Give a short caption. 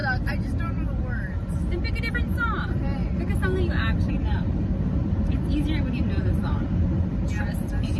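Steady low rumble of road and engine noise inside a moving car's cabin, with women laughing and making scattered voice sounds over it.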